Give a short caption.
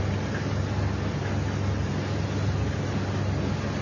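A steady, loud engine or pump drone with a constant hiss of high-pressure water jets spraying across a steel barge deck to wash off crushed iron ore.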